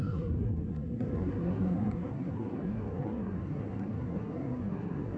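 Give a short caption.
Airbus A320 cabin noise from a window seat: the steady drone of the jet engines and rushing air, with a steady hum on top.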